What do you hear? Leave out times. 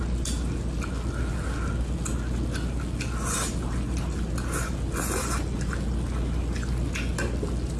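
Eating sounds: wet chewing and slurping of glass noodles, with scattered short clicks of chopsticks on a plate, over a steady low hum.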